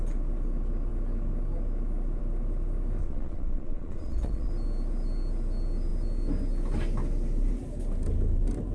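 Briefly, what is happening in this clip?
Irisbus Crealis 18 articulated bus with a natural-gas engine, heard running with a steady low hum while a door-warning beeper sounds in two runs of short high beeps.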